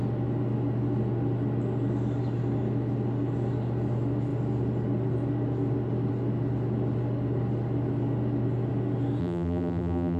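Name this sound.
hum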